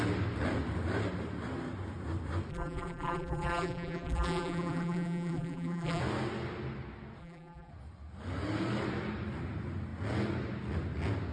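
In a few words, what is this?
truck engine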